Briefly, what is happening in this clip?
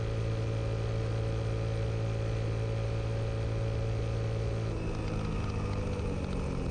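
Dirt Bug mini bike's 212cc Hemi single-cylinder engine, governor removed and fitted with a pipe, running at high revs under way.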